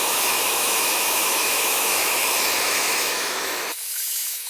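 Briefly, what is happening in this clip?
Hand-held hair dryer blowing hot air while drying hair, a steady rush of air noise.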